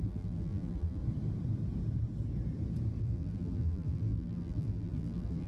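Steady low rumble of engine and airflow noise inside the cabin of a Boeing 737-700 during its descent, heard from a window seat over the wing.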